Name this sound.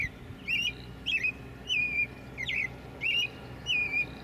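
animal call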